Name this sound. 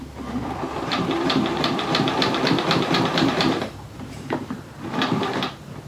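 sewing machine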